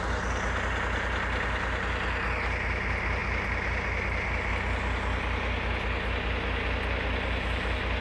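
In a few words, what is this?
dump truck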